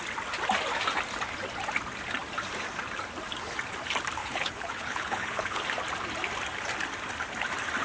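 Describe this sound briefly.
Small waves lapping and trickling against racing canoe hulls and start-line floats: a steady watery wash, with a few brief louder moments.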